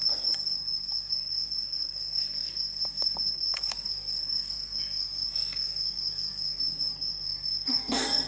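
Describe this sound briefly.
Crickets chirping: a steady, high, fast-pulsing trill.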